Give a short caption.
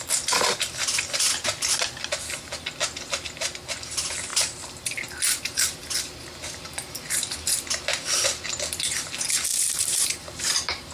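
Close-miked eating sounds: chewing okra with small wet, crunchy clicks.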